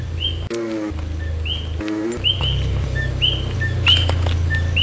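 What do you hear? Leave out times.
Coqui frogs calling.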